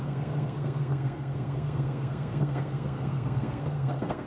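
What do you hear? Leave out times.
Electric local train running along the line, heard from on board: a steady rumble of wheels on rail with scattered clicks over the track.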